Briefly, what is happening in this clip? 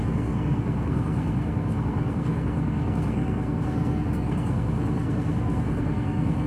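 City route bus under way, heard from inside the cabin: a steady low rumble of engine and road noise.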